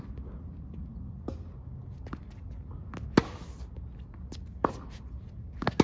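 Tennis ball struck by racket strings in a baseline rally on a hard court: a sharp pop of a backhand groundstroke about three and a half seconds in and another near the end, with quieter hits from the far end and ball bounces between them. Light footsteps shuffle on the court throughout.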